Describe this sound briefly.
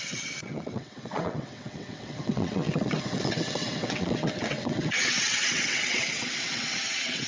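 Power mitre saw cutting through a thick, weathered wooden board, in two stretches of sawing.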